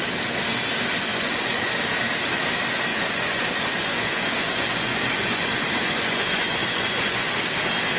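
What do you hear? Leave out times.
Cars of a Union Pacific freight train rolling past close by: a steady, loud rumble and rattle of steel wheels on rail as boxcars and centerbeam flatcars go by.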